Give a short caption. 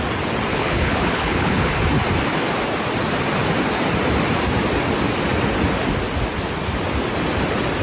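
A waterfall cascade: white water rushing steadily over rocks and logs in a forest creek.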